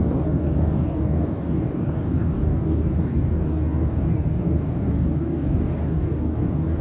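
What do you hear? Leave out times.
Steady low drone of a passenger airliner cabin, engine and air noise holding even throughout.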